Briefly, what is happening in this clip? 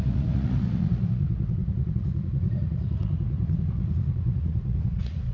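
Side-by-side UTV engine running with a rapid low throb.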